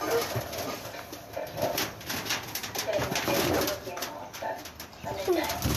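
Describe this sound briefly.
A young girl laughing and shrieking in play: short, high cries with gaps between them.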